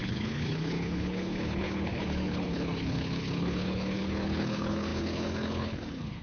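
Square-body Chevy pickup's 283 small-block V8 revved up hard and held at high revs for about six seconds while the rear tyres spin on wet pavement with a loud hiss, then the revs drop away near the end. This is a burnout.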